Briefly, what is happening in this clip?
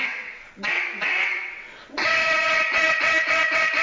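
Gaboon ebony duck call blown in long runs of rapid quacks and chatter.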